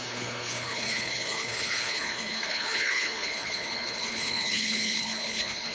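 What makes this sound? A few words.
power cutter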